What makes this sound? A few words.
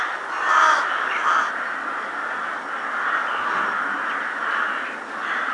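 rook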